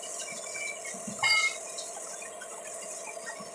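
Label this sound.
air blow gun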